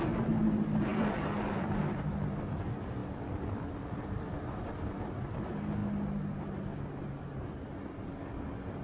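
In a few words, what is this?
motorcycle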